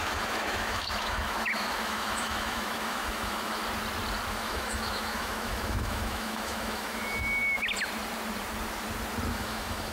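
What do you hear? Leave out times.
A 381-series electric train's running noise fading away as it recedes, under a low gusty rumble of wind on the microphone.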